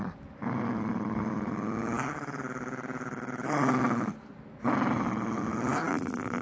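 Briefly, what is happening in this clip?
Small dog growling in tug-of-war play over a rope toy with a rubber bone, held in its mouth.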